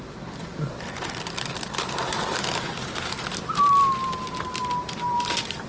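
Thin clear plastic film rustling and crinkling as it is handled. About three and a half seconds in, a single thin whistle-like tone starts and slides slowly down in pitch for about two seconds.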